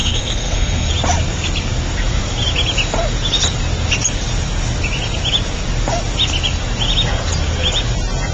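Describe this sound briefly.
Mallard ducklings peeping.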